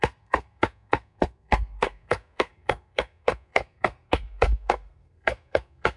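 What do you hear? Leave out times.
Heavy cleaver chopping raw chicken breast into mince on a wooden cutting board.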